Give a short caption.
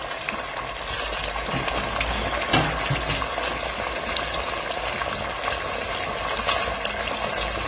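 Chicken tikka sizzling and crackling in a hot pot, a steady hiss with sharp pops.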